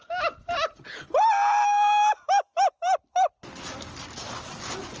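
High-pitched shrieking laughter: quick short shrieks, about four a second, broken by one long held squeal about a second in. It cuts off suddenly a little before three and a half seconds in, giving way to faint outdoor background noise.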